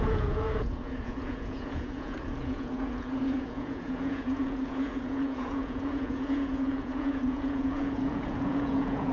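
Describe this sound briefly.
Mountain bike rolling on pavement: the knobby tyres hum at a steady pitch over wind rumble on the mic.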